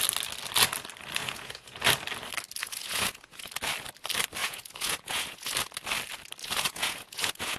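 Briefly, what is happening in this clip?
A clear plastic bag full of individually wrapped Halls candies crinkling and rustling as it is handled, in dense, irregular crackles.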